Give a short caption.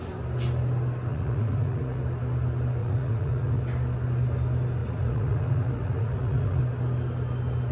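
Mitsubishi-modernised traction elevator descending, heard from inside the cab as a steady low hum of the hoist machine and the car's travel.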